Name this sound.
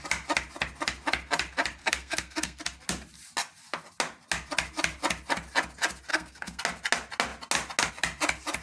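knife chopping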